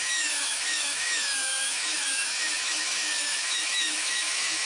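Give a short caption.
A few faint knocks.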